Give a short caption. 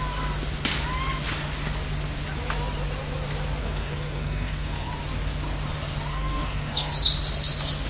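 A troop of rhesus macaques feeding and scuffling.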